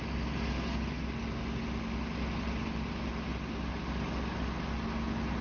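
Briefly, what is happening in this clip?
Truck diesel engine idling steadily.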